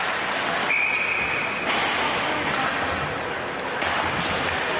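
Ice hockey rink sound: a steady wash of game noise with a few knocks, and a referee's whistle blown once for about a second, about a second in.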